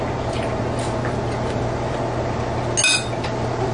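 Tableware clinking during a meal: chopsticks and a spoon tapping ceramic bowls and plates in light, scattered clicks, with one sharper, louder clink about three seconds in. A steady low hum runs underneath.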